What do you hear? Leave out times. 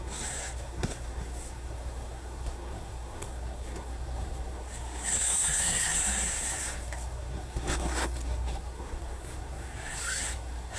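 Radio-controlled scale crawler truck's small electric motor and gears whining in stop-start throttle bursts, the pitch rising and falling with each burst.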